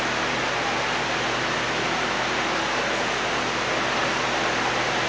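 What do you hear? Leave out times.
Steady hiss with a faint low hum underneath, unchanging throughout: background noise of the room and sound system with no one speaking.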